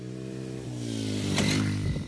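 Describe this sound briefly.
Small 110cc quad (ATV) engine running under throttle.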